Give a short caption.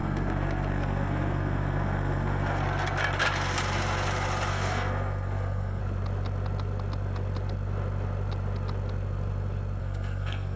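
Tractor engine running steadily, driving a vineyard trellising machine through the vine rows, with light clicks and a hiss on top at times. The sound changes abruptly several times.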